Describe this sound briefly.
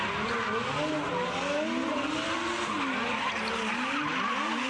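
A car engine revving hard.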